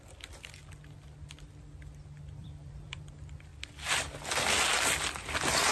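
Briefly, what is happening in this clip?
A quiet stretch with a faint low hum and scattered small ticks.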